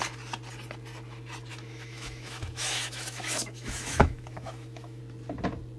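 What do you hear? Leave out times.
A cardboard box being opened and its packaging handled.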